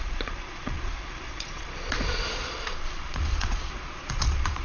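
Computer keyboard keys clicking: a few scattered keystrokes, then a quick run of key presses about four seconds in.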